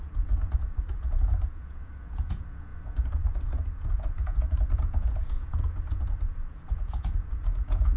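Typing on a computer keyboard: a quick, uneven run of key clicks over a low rumble.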